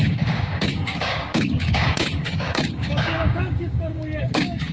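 Ragged volley of black-powder musket shots: about six sharp cracks, one roughly every second, the loudest at the very start, with shouting voices between them.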